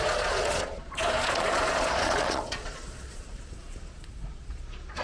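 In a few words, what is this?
liquid pouring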